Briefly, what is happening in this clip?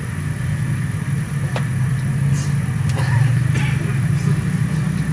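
Low, steady rumble that slowly grows louder, with a few faint clicks over it; no recitation is heard.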